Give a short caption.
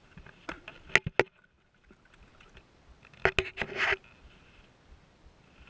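Splashing and pattering water as a hooked snook thrashes at the surface and is landed, with handling noise on the paddleboard.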